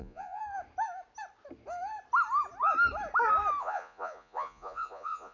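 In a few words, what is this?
dog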